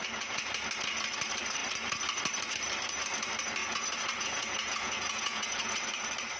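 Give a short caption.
Glass bangles being crushed in a metal meat grinder.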